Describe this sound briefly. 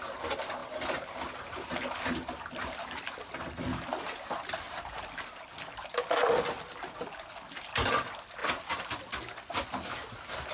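Muddy water trickling and splashing, with a few sharp knocks of a hoe digging into clay and stone.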